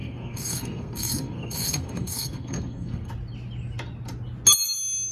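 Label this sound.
ratchet wrench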